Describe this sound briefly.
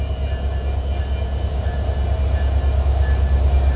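EMD GT42ACL diesel-electric locomotive, with its twelve-cylinder two-stroke EMD 710 engine, running slowly along the platform.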